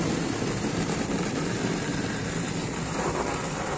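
Automatic car wash spraying water and foam over the car's windshield and body, heard from inside the cabin: a steady rush of spray.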